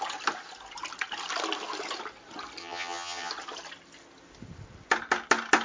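Water sloshing and swirling in a plastic bucket as a descaler solution is stirred with a plastic scoop to dissolve it. Near the end come a few quick, sharp knocks.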